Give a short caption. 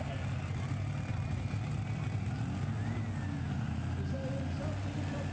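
Massey Ferguson 2805 pulling tractor's diesel engine running steadily without revving, with an indistinct public-address voice over it.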